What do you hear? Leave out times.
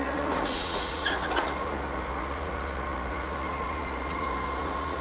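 Drill rig's engine and hydraulics running steadily while drill pipe is tripped out of the well.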